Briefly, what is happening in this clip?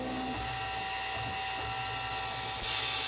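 CNC-converted X2 mini mill running a drilling program, a 1/8-inch twist drill going into an aluminium plate: steady spindle and stepper-motor whine whose pitch jumps as the axes move.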